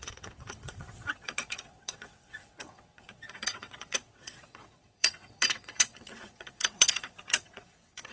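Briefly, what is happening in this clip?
Hand-operated chain block (chain hoist) clicking as its chain is worked to lower a borewell pump's column pipe.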